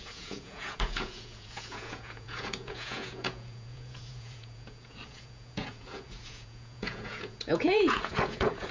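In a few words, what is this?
scissors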